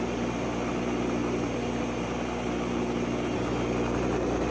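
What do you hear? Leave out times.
Ninja countertop blender running on medium speed, its motor whirring steadily as it blends soaked sea moss and water toward a gel.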